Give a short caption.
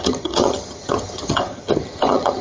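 Hand screwdriver turning out small screws: scattered faint clicks and ticks of metal on metal.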